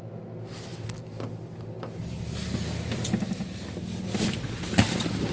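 A steady low hum from a running machine. From about half a second in, rustling and several sharp knocks come in as the phone is handled and moved, and the hum deepens and grows louder about halfway through.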